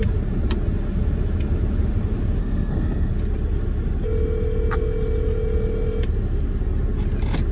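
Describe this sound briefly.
Telephone ringback tone playing through a phone's speaker.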